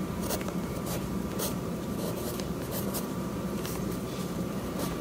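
Pencil scratching faintly on sketchbook paper in short strokes, drawing small box shapes.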